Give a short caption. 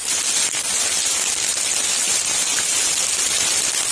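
Steady rain falling, an even hiss with scattered close drop ticks.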